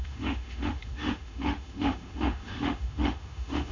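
A farrowing sow grunting in a steady rhythm, short grunts at about two or three a second.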